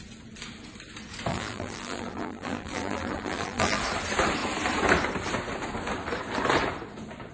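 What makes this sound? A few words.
plastic bag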